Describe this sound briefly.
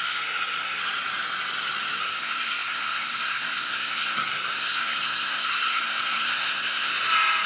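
HO scale model train, two diesel locomotives pulling freight cars, running along the layout track: a steady mechanical whir of motors, gearing and wheels on the rails.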